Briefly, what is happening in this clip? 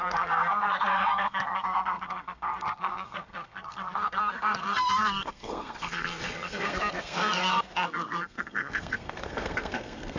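A flock of domestic geese honking over and over, calls overlapping, as they crowd in to be fed.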